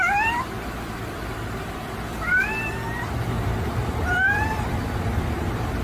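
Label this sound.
cat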